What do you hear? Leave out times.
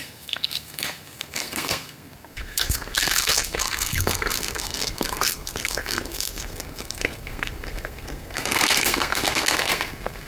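Plastic instant-noodle wrapper crinkling and tearing as it is handled, with the dry raw noodle block crunching.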